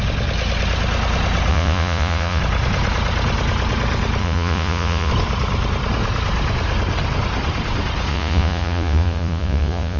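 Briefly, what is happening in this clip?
Vintage Ford tractor's diesel engine running steadily under load while pulling a plough, coming closer and growing louder as it passes near.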